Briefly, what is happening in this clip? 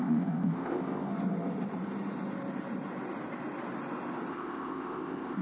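Heavy diesel engines running steadily.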